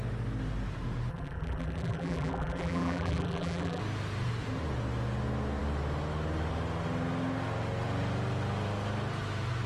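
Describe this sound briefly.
Subaru WRX STI's turbocharged 2.5-litre flat-four running under load on a chassis dyno, revs rising and falling.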